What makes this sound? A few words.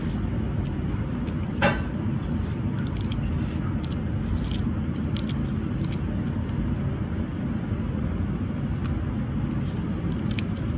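nail foil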